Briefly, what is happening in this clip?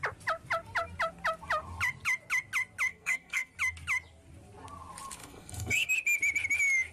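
Javan myna calling.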